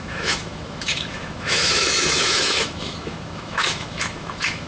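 A person quietly slurping instant ramen noodles for about a second, near the middle. Soft wet mouth clicks of chewing come before it and a few quick ones near the end.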